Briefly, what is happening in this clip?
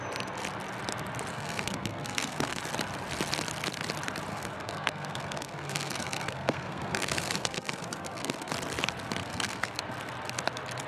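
Snowstorm street ambience: a steady rush of wind and traffic, with many irregular crackling ticks and a faint low engine hum from vehicles on the road.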